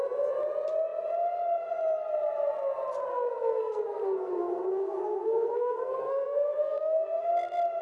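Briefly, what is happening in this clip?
Civil defence siren wailing.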